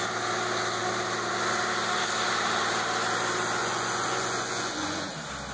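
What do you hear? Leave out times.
New Holland 12D wheel loader's turbo diesel engine running steadily while the machine moves material.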